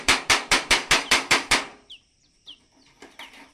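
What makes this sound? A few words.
hammer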